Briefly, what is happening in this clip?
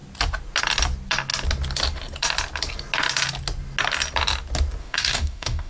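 LEGO bricks being pried off the casing of a silicone mould block and dropped onto a wooden board.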